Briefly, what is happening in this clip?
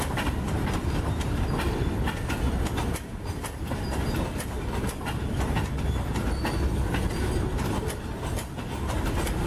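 Boxcars of a mixed freight train rolling past: a steady rumble of steel wheels on rail, with frequent clicks and knocks as the wheels pass over the rail joints.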